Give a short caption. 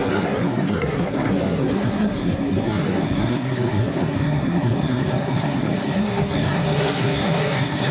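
165,000-pound tracked rock trencher sawing through rock: loud, steady machine noise from its diesel engine and cutting chain.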